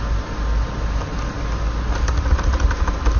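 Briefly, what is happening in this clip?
Computer keyboard keystrokes, sparse and irregular, a few keys at a time with pauses between, over a steady low hum.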